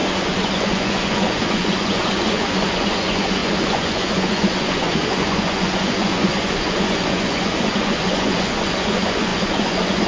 Zatolmin, Tolmin, Slovenia - Source of river Tolminka
Water from source of river Tolminka flowing in a stream, birds
Recorded with ZOOM H5 and LOM Uši Pro, Olson Wing array.